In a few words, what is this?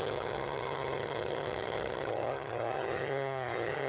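earth auger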